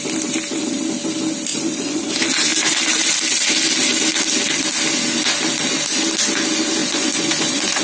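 Hot oil sizzling and crackling in a small tempering pan with popped mustard seeds, scattered pops throughout. About two seconds in, dried red chillies go into the oil and the sizzle turns suddenly louder and stays so.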